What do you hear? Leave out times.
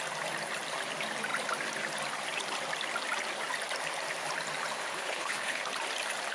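Forest stream running steadily, a continuous babble of moving water with many small splashes.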